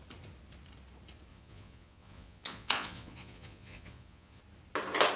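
Small 3D-printed plastic parts being handled: mostly near silence, with a few faint clicks, one sharper click about three seconds in, and a brief rustle near the end.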